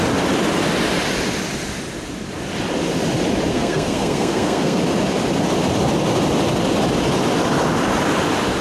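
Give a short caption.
Sea surf breaking and washing up a sandy beach.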